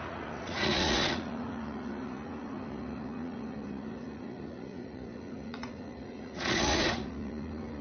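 Industrial overlock (serger) machine humming steadily, with two short bursts of stitching, about half a second in and again about six and a half seconds in.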